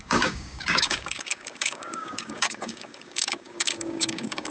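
Irregular light clicks and metallic taps from a circular saw fitted with a beam cutter attachment being handled and turned over by hand.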